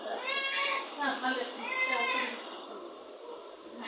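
A young child squealing twice in a high pitch, each squeal about half a second long and about a second and a half apart.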